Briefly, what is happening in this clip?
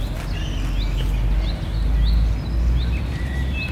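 Outdoor park ambience: small songbirds chirping in short, repeated calls with some warbling, over a steady low rumble.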